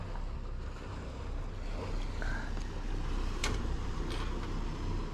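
Passing motor cruiser's engine running with a steady low hum, mixed with wind and water noise. Two sharp clicks a little over halfway through.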